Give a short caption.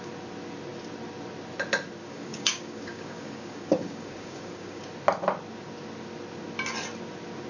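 Metal spoon clinking and scraping against a frying pan and clay pots as thick sauce is spooned into the pots: a dozen or so irregular, briefly ringing clinks.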